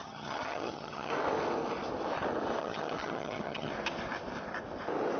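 Skateboard wheels rolling on rough asphalt, a steady grinding rumble, with a few short clacks from the board.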